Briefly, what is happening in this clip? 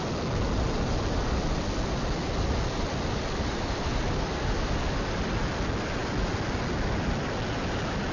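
Zhuque-2 rocket's four methane-oxygen first-stage engines at liftoff.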